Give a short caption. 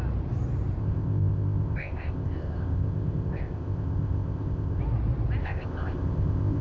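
Steady low road and engine rumble inside a car's cabin at highway speed, with voices talking now and then over it.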